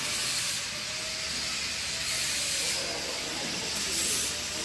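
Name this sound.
hiss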